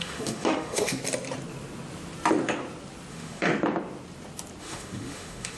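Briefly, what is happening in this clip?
Hand tools and small parts being handled on the metal and foil top of a sublimation heat press, giving a series of sharp, irregular clinks and knocks.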